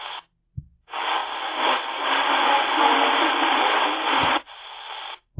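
C.Crane CC Skywave 2 shortwave radio hissing with static and weak, indistinct signals through its speaker as it is tuned up the 49-metre band. The audio cuts out twice as it steps between frequencies, with a soft knock in each gap.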